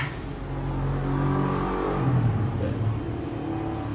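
A low engine hum that swells and then eases, with a short hiss just after the start.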